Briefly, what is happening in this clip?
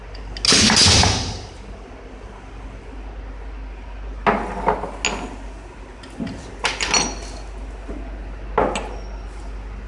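Pneumatic bottle crimping and collar pressing machine at work on glass perfume bottles.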